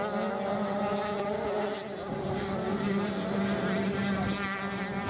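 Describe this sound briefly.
Several small motocross bikes racing on beach sand, their engines revving up and down as they pass, the engine notes overlapping. A steady low drone runs underneath.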